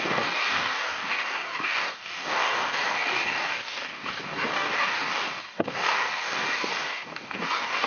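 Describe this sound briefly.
Skis scraping over hard, icy piste snow on a downhill run, the noise swelling and easing with each turn, with wind rushing over the microphone.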